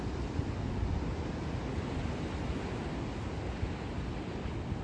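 Sea surf breaking and washing up a sandy beach: a steady rush of waves with a low rumble underneath.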